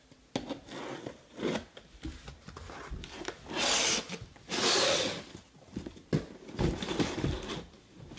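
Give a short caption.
Cardboard shipping case being cut and opened.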